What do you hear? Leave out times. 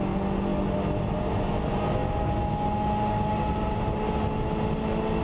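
Stage 2 Suzuki Swift's four-cylinder engine pulling hard, heard from inside the cabin.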